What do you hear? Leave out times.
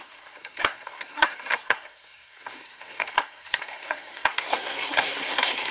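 Hand-cranked rotary drum grater grinding walnut kernels: a dense, steady crunching and crackling of nuts shredded against the metal drum, pausing briefly a few times.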